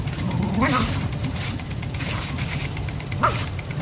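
A Scottish terrier gives two short, faint yelps, one about a second in and one near the end. Under them runs the steady hiss of an aerobic septic system's lawn sprinkler spraying.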